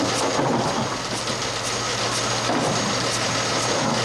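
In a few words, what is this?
excavator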